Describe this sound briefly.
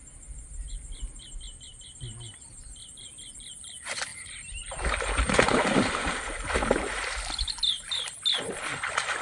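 A hooked rohu splashing and thrashing in shallow water while it is fought on rod and reel.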